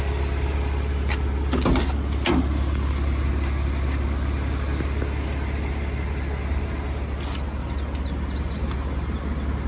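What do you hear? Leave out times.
BMW Z4 2.5i's 2.5-litre straight-six idling steadily with a low, even hum.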